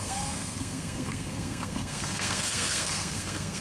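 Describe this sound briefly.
Leaves and twigs rustling and snapping as a monkey climbs through a tree.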